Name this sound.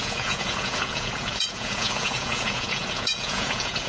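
spatula stirring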